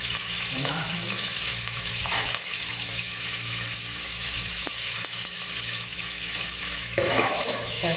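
Garlic and onion sizzling in hot cooking oil in a stainless steel pot. About six and a half seconds in it gets louder as a spatula stirs them.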